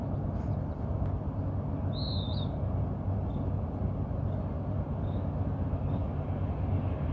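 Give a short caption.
Low, distant rumble of an approaching freight train, growing slowly louder, with a few short bird chirps over it.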